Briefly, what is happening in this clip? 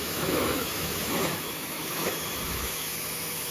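Kärcher K1900PS electric pressure washer running, its jet spraying water onto a car's hood with a steady hiss.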